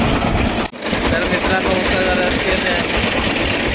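An engine running steadily under crowd chatter, cut off briefly for a moment about a second in.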